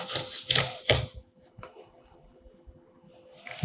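Fillet knife cutting along a sea bass's rib bones: a few faint, crisp crackles in the first second and a half.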